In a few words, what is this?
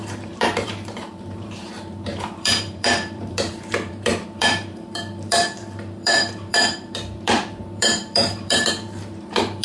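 spoon and bowl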